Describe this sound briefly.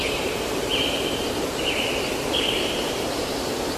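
Nature ambience: short chirping bird phrases repeating over a steady rushing background.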